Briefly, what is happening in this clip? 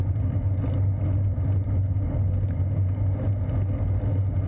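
Steady low drone and rumble of a bicycle riding along a paved path, heard through a seat-post-mounted GoPro Hero 2: tyre and road vibration carried into the camera, mixed with wind, with a few faint clicks.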